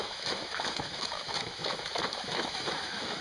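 Horses wading through shallow floodwater, their hooves splashing in a quick, uneven run of strikes and sprays.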